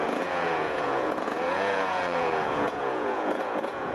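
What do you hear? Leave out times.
1994 Kawasaki KX 125 single-cylinder two-stroke motocross bike ridden hard, its engine note climbing under throttle and dropping back over and over.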